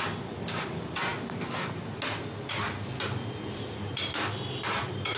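Metal spoon stirring grated carrot and milk in an aluminium pressure cooker pot, scraping and clinking against its sides and base in irregular strokes, about one or two a second.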